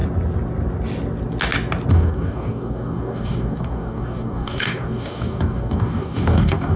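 Stalks snapping off large green chillies by hand: three sharp, crisp snaps a few seconds apart, with a soft low knock after the first.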